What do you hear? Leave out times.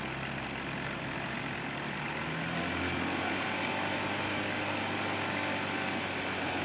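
An engine running close by, its pitch rising, holding and falling in two long spells.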